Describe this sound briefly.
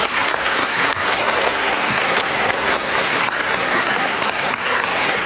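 Crowd applauding: many hands clapping in a dense, even patter.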